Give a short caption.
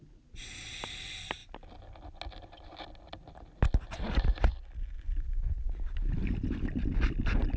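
Scuba diver breathing through a regulator underwater: short hissing breaths in, and longer rumbling bursts of exhaled bubbles.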